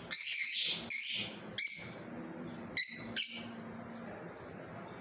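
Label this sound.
lovebird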